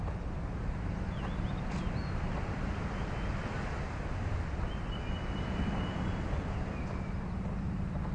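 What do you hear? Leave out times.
Steady outdoor wind rumbling on the microphone, with a rushing haze of wind and surf behind it and a few faint high chirps.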